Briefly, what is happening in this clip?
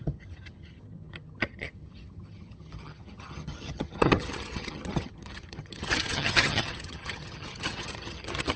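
Plastic packaging crinkling and rustling, with scattered clicks and knocks of parts being handled in a cardboard box while a cordless mini chainsaw is unpacked.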